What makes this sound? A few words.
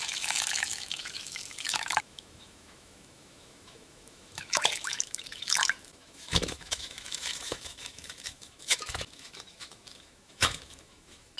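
pouring water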